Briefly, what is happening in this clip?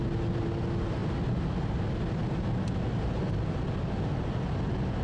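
Cabin noise of a Porsche 911 GTS cruising at Autobahn speed: a steady drone from its flat-six engine over heavy tyre and wind rumble.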